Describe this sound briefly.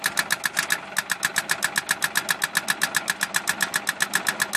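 Truck-mounted hydraulic post driver hammering a fibreglass roadside delineator post into the ground.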